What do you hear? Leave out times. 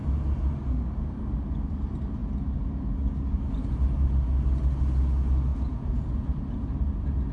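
Scania N230UB OmniCity bus's five-cylinder diesel engine heard from inside the passenger saloon, with a heavy low drone under road noise.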